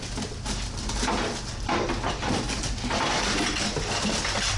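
Metal air fryer oven racks and parts clinking and knocking as they are handled, with a stretch of crinkly rustling from plastic wrapping in the middle.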